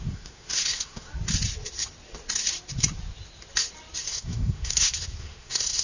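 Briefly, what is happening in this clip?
Small kitchen knife slicing through a raw zucchini held in the hand, a quick crisp cut for each round, with soft thumps as the slices land on the wooden board.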